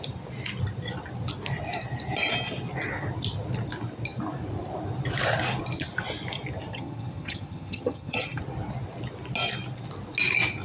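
A metal spoon clinking against a bowl a few times, softly, as a child eats mung bean porridge, with faint chewing and mouth sounds in between.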